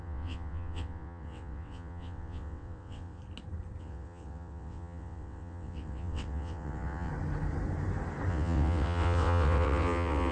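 Tabby kitten purring while being stroked: a low rumble that swells and eases in stretches, with scattered faint clicks. Over the last few seconds a louder rustle of handling noise rises over it.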